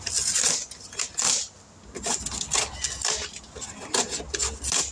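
Cardboard wrapping being torn and pulled off a new motorcycle tire: a string of irregular sharp rips, crinkles and rustles.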